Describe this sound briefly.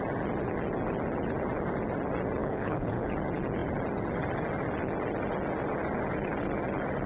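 Dense, unbroken crackle and banging of many firecrackers and fireworks going off at once, merging into a steady roar.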